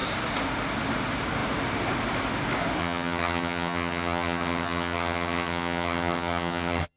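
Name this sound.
fire engine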